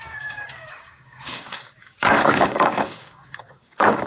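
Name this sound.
wooden planks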